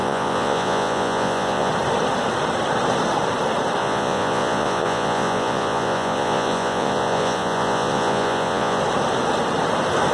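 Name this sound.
river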